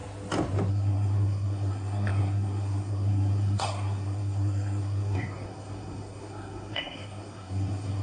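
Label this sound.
kitchen objects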